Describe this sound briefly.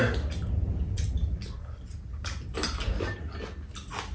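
People eating at a table: chewing and mouthfuls taken off spoons, with scattered light clicks of chopsticks and metal spoons against ceramic bowls, over a low steady hum.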